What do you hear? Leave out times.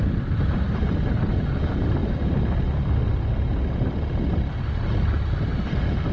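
Motorcycle on the move at road speed: a steady engine drone under heavy wind rush on the microphone.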